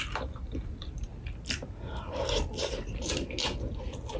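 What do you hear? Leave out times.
Close-up eating sounds of tofu chow mein.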